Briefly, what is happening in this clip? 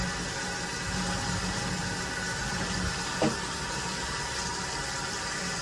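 CNC milling machine cutting a cast aluminum plate under flood coolant: steady spindle and cutting noise mixed with the hiss of coolant spray.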